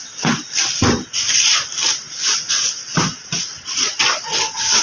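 Loaves of bread being stacked and arranged in a packing basket with dividers: rustling and crinkling with a few light knocks, about half a second in, at one second and a little after three seconds.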